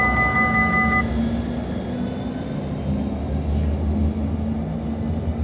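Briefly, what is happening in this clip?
Siemens Avenio low-floor tram moving away.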